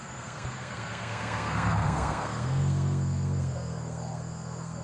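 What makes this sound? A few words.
insects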